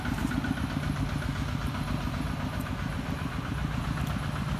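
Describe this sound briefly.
A motor engine running steadily.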